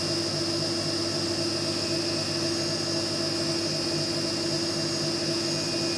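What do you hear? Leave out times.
CNC milling machine's spindle running steadily as an end mill cuts a metal block under coolant spray, with a steady high whine over the cutting and spray noise.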